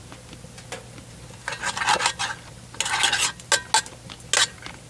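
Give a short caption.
Steel knife and fork scraping and clinking against a speckled enamelware frying pan while cutting meat.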